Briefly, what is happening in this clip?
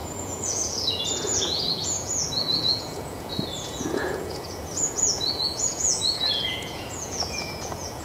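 Several woodland songbirds singing faintly, a steady scatter of short high chirps and trills over a soft background hiss.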